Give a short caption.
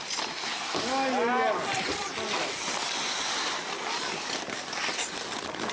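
Ice hockey skates scraping and carving across an outdoor rink, with sharp clacks of sticks and puck against the ice and boards. Players' shouts rise over it several times.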